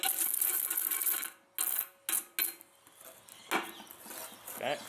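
Oxy-acetylene torch flame hissing loudly, cutting off suddenly after about a second and a half, then a few short bursts of hiss. A single sharp knock follows a little before the end.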